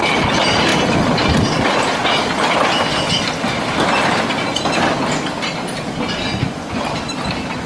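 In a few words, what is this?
steam locomotive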